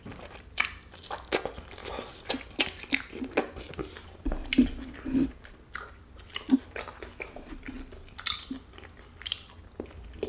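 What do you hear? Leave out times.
Close-miked chewing of a bite of carnitas burrito, with irregular wet mouth clicks and smacks.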